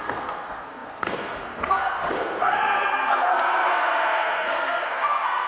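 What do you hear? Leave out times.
Badminton rally.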